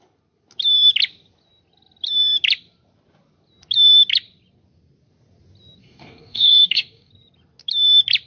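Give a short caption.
Red-headed prenjak singing.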